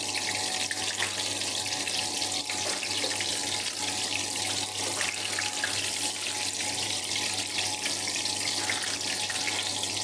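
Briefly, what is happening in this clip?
Eggplant slices sizzling and crackling steadily in hot oil in a frying pan, with a faint steady hum underneath.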